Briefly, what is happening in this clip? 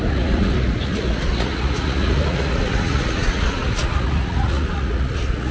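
Busy street traffic: cars and motorbikes passing close by, a steady rumble of engines and tyres.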